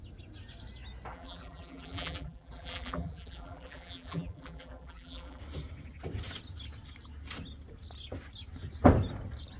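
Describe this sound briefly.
Small birds chirping, with scattered knocks and clatters of wood and sticks being handled.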